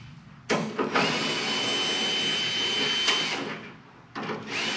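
A handheld cordless drill-driver running in short bursts: a brief blip about half a second in, then a steady whine that spins up and runs for about two seconds, stops, and spins up again for about a second near the end.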